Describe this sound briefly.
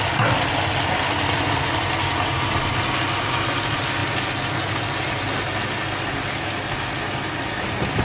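Saç kavurma of meat, peppers, tomatoes and onions sizzling steadily in a wide saç pan on a gas stove, over a low steady hum.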